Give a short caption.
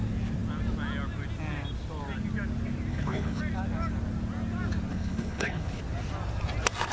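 Scattered distant shouts and calls from soccer players and sideline spectators over a steady low hum, with a few sharp knocks along the way.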